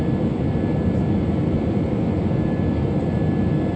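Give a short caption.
Airliner's jet engines and rushing air heard inside the passenger cabin during the climb after takeoff: a loud, steady low-pitched noise with a faint steady whine above it.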